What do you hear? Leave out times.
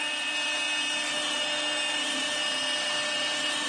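CNC router spindle milling clear acrylic sheet: a steady whine made of several constant tones over a rough cutting noise. The higher tones shift a few times as the cut goes on.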